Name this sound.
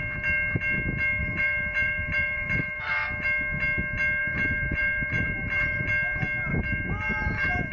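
crossing bell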